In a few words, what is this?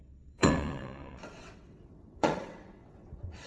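kitchenware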